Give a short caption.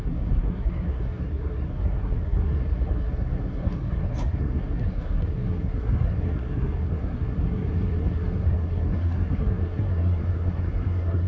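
Steady low drone of a car driving at highway speed, heard from inside the cabin.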